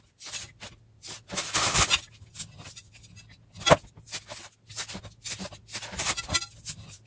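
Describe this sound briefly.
Rustling and light scraping as squares of frozen puff pastry are peeled from their interleaving sheets and set down in a paper-lined pan.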